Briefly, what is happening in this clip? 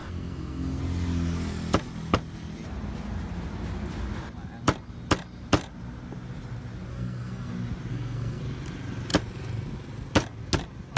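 Meat cleaver chopping through a boiled duck on a round wooden chopping board: about eleven sharp chops in three bunches.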